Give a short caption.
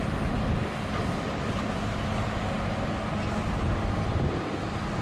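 Diesel engines of several excavators and dump trucks running together in a steady din, with a constant low hum.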